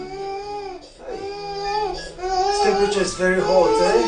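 A sick toddler crying in a run of long wails, each about a second and arching up and down, louder in the second half.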